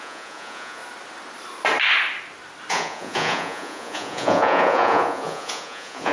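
A pool shot on a home pool table: the cue tip strikes the cue ball about one and a half seconds in, followed at once by the sharp click of the cue ball hitting an object ball. Over the next few seconds a series of knocks and thuds follows as the balls roll off the cushions and the object ball drops into a pocket.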